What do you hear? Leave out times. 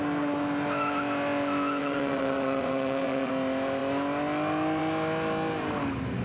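BMW E36 drift car doing a burnout: engine held at high, slightly wavering revs while the rear tyres spin and squeal on the asphalt.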